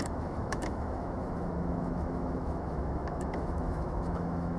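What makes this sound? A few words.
hand tools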